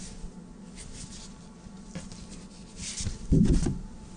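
Cardboard LP record jacket being handled and turned over, brushing in a few short rustles, with a low thump about three and a half seconds in.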